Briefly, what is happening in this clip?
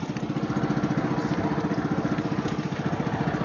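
Small engine running steadily with a fast, even beat.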